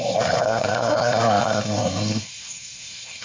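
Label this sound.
dog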